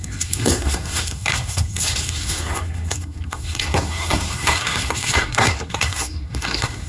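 Paper bills and cash envelopes being handled: rustling and crinkling, with a handful of sharp clicks and snaps scattered through.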